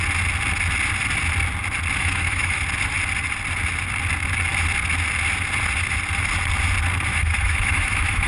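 Wind rushing and buffeting over a microphone held out of a moving car's window, a steady low rumble with hiss, over the car's road noise.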